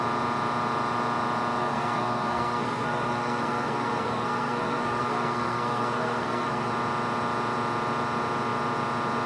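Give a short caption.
Steady electrical hum: several fixed tones over an even fan-like whir, from the running Tektronix Type 575 transistor curve tracer.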